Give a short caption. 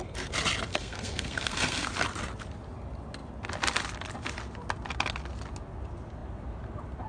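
Clear zip-top plastic bags crinkling in three bouts as hands reach in and handle succulent cuttings, with chickens clucking in the background.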